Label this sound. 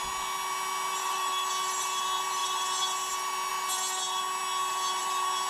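power tool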